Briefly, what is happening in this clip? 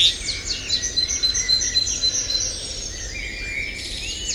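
Songbirds singing, several at once, with rapid trills and runs of repeated high notes, louder in two stretches.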